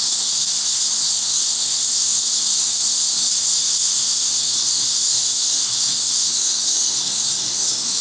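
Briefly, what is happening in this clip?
Steady, loud, high-pitched insect chorus, an unbroken hiss with no pauses.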